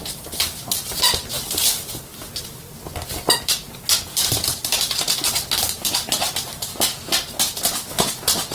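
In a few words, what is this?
squeaky toy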